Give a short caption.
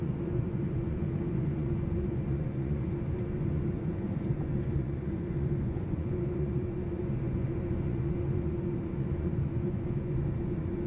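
Cabin noise of a Boeing 787-9 taxiing, heard from a window seat over the wing: a steady hum from its turbofan engines at taxi power, with one strong held mid-pitched tone over a low rumble.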